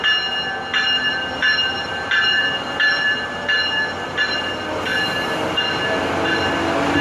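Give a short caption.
Tri-Rail diesel commuter train departing.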